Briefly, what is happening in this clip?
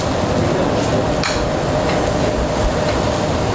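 Meat sizzling steadily on a hot perforated stainless steel Korean BBQ grill plate, with scattered clicks of metal tongs against the plate as the pieces are turned. A steady hum sits underneath.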